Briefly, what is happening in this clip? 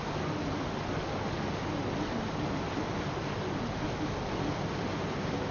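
River tour boat under way: a steady low engine hum under a constant rush of wind and water noise.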